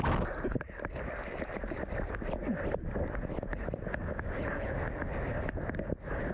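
Rushing whitewater and splashing close against a GoPro's microphone as a surfboard rides through broken foam, with many short crackles of spray. The sound drops out briefly twice, about half a second in and near the end.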